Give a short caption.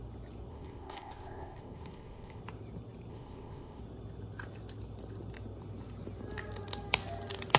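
A cat chewing raw quail held in a hand.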